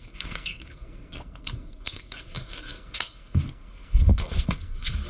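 Clicks, rattles and rustling of a nylon dog harness being fitted and its buckles fastened, handled right against the microphone. About four seconds in, a heavy low rumble of fabric rubbing on the microphone takes over as the loudest sound.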